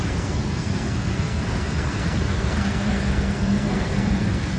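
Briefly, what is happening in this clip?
Steady low rumble of road traffic.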